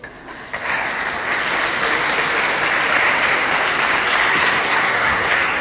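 Audience applauding, starting about a second in and tapering off slightly near the end.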